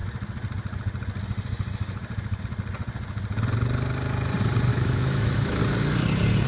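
ATV engines idling, then about three and a half seconds in the engine gets louder and revs under load as one ATV pulls a stuck ATV back out of the mud.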